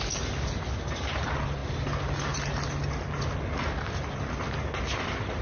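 Metal mesh-bed garden cart rattling and clattering as it is pulled across a dirt and gravel yard, its wheels crunching over the ground.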